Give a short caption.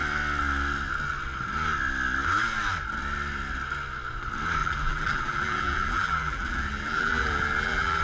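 KTM 250 dirt bike engine, heard on board, revving up and falling back again and again as the rider works the throttle along the trail. A steady hiss and a low rumble run under it.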